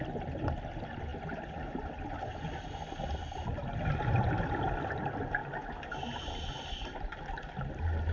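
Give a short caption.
Scuba diver breathing through a regulator underwater.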